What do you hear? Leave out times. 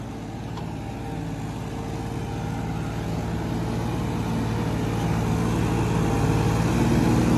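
Farm tractor engine running under way.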